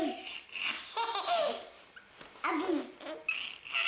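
Baby laughing in repeated short bursts, about four, with pauses between them.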